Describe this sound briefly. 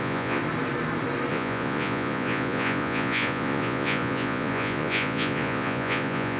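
Top-loading washing machine running: a steady mechanical hum with scattered light clicks.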